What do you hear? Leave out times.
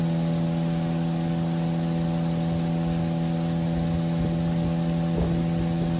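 A small boat's engine running at a steady speed, one constant drone with no change in pitch, over the rush of water along the hull and wind rumble on the microphone.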